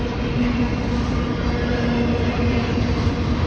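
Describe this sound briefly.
Freight train cars rolling steadily past at a grade crossing. There is a continuous rumble and rail noise with a steady underlying hum.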